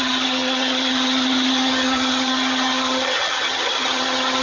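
Electric power tool motor running steadily at a constant speed: a steady whine with hiss over it.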